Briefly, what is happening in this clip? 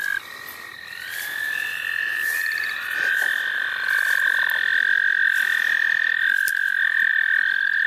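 Chorus of American toads trilling.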